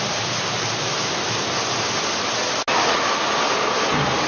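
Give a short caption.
Steady rushing of a waterfall, an even loud hiss of falling water.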